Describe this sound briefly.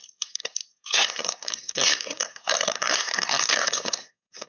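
Wrapper of a 2021 Panini Prizm Football cello pack crinkling and tearing as it is ripped open by hand.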